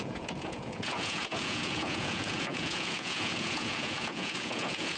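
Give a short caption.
Hailstones pelting a car's body and cracked windshield: a dense, irregular clatter of sharp hits with a few heavier thuds.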